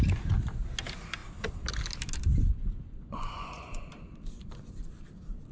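Handling noise of fishing tackle: a run of small clicks, taps and knocks as a spinning rod and reel are picked up and the line and lure are handled, with low rumble. A brief whir about halfway through, then scattered light ticks.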